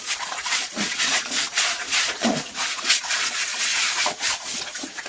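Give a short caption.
Stiff plastic scrub brush rubbing over a wet pig's coarse hair in quick repeated strokes, with the pig grunting now and then.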